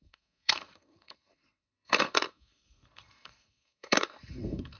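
Sharp clacks of hard plastic toys being knocked down on a surface: a single knock, then two in quick succession, then another. A dull thud follows near the end.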